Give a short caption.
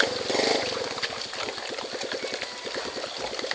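Pigs eating grain from a wooden trough: a dense, rapid run of crunching and chomping clicks.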